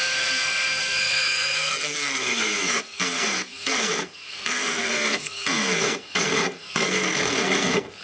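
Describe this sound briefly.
Dremel-type rotary tool with a thin cut-off disc cutting into the metal frame of a small circuit breaker.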